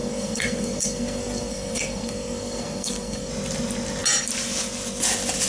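Metal fork clinking and scraping on a plate while picking up glass noodles: a few sharp clicks, the loudest about four seconds in, over a steady low hum.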